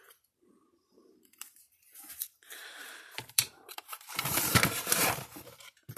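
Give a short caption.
Workbench handling noises.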